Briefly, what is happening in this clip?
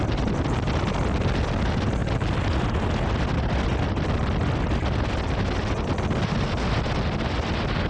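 Jet boat under way: a steady engine and rushing water mixed with wind noise on the microphone.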